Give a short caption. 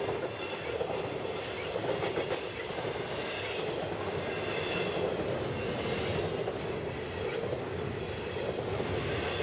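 CSX intermodal freight train's container well cars rolling past at a grade crossing: a steady rumble of steel wheels on rail.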